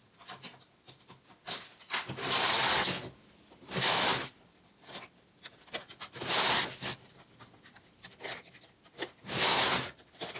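Hands handling knitted fabric on a knitting machine's needle bed, making short rustling, brushing sounds about five times with quiet between.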